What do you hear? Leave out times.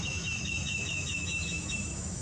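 Steady high-pitched drone of insects (crickets or cicadas).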